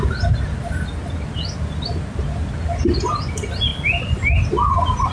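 Birds chirping faintly, many short notes that slide up or down, over a low rumble.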